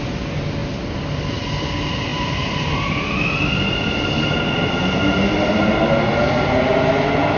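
Dubai Metro train running, with a rumble under an electric whine that rises in pitch about two seconds in, then a lower whine that climbs again toward the end as the sound grows louder.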